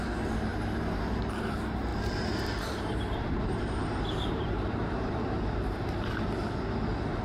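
A vehicle engine running steadily, a constant low rumble under even background noise, with no distinct event standing out.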